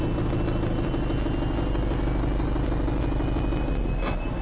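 Piston aircraft engine running steadily and loud with a rattle. Its main tone drops away near the end, followed by one sharp knock, in a reconstruction of the C-47's engine failing.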